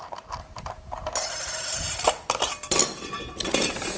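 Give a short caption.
Clinks, clicks and scraping of metal tool parts being handled: an angle grinder and its cutting dust shroud being moved and adjusted.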